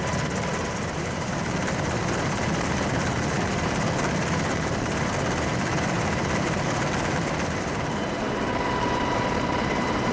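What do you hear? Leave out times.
Steady drone of aircraft in flight.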